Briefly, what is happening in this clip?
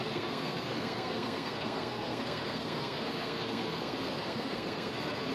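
Single-colour sheet-fed offset printing press running at a steady speed: a continuous, dense mechanical clatter.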